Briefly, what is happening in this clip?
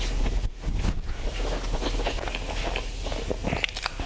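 Close eating sounds of a person biting into and chewing crisp, crumb-topped cream puffs: irregular crunching and crackling of the crust with soft chewing between.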